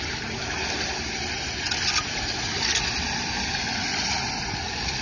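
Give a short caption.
A small 8-inch hand rake scraping wet leaves and muck off a storm drain, in a string of short, irregular scrapes, with water trickling into the drain.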